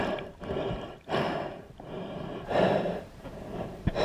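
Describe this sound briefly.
A snorkeller breathing in and out through a snorkel, several breaths in a row.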